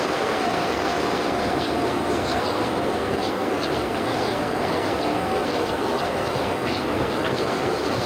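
DE10 diesel-hydraulic locomotive's V12 diesel engine running, a faint steady hum as the locomotive approaches slowly with its freight train. Birds chirp in short high notes over it.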